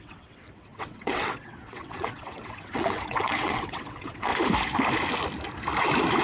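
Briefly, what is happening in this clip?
A person swimming in a pond, water splashing and sloshing around him in uneven bouts.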